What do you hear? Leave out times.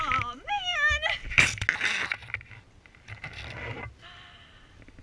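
Wind rushing over a helmet camera's microphone as a skydiver swoops his parachute canopy low over a flooded landing field.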